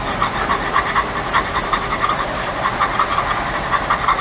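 Quick, steady panting, about three or four short breaths a second.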